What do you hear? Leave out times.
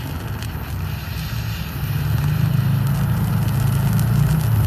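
Butane jet torch burning against shimpaku juniper foliage.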